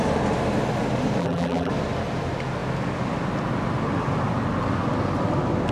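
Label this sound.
vehicle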